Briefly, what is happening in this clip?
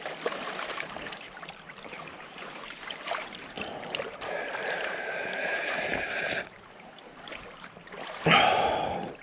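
Small waves lapping on a stony lakeshore.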